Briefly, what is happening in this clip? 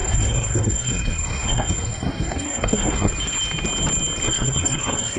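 Mountain bike rolling fast down a rough, rutted dirt trail: the frame and parts rattle and knock over the bumps, with a steady low rumble of the ride throughout.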